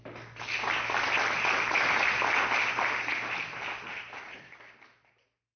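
Audience applauding: many hands clapping, building within a second, holding for about four seconds, then dying away.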